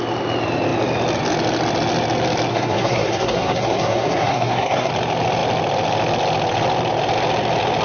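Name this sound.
race car engine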